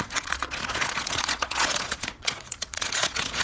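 Clear plastic packaging bag crinkling and rustling as it is handled: an uneven run of crackles.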